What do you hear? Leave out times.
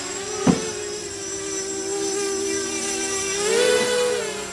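Small 280 mm racing quadcopter's motors and props whining in flight.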